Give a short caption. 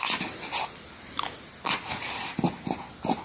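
A young baby's short coos and grunts, a few of them sliding down in pitch, with breathy sounds and small mouth noises in between.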